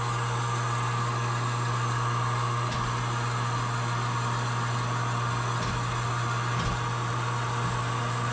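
Electric winch on a garage lift running steadily with a constant motor hum, then cutting off abruptly near the end.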